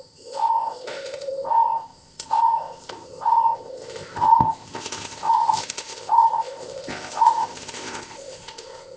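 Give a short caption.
Zebra dove cooing.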